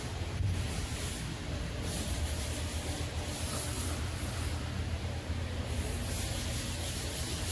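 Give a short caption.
Workshop background noise.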